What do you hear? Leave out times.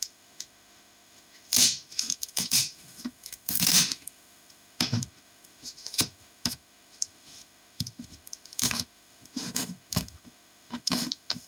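Kitchen shears snipping and cracking through the shell of raw spiny lobster tails: a run of irregular clicks and crunches in short clusters, with brief pauses between cuts.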